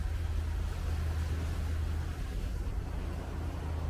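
Motor cruiser underway on a lake: the engine runs at an even low drone, with water and wind rushing past the hull.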